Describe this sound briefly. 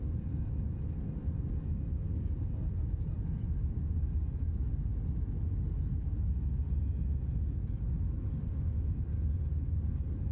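Cabin noise of a jet airliner on its takeoff roll: the engines running at takeoff thrust over a steady low rumble from the runway, with a thin steady engine tone above it.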